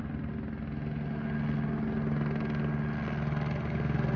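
Helicopter flying low overhead: a steady rapid rotor chop with an engine hum, growing slightly louder.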